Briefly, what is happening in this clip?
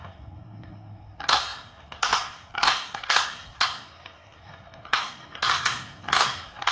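Plastic toy helicopter being handled.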